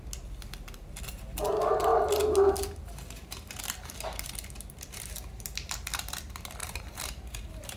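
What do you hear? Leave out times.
Paper and tape crinkling, rustling and crackling as a small folded paper packet is peeled open and unfolded by hand, in many small irregular crackles.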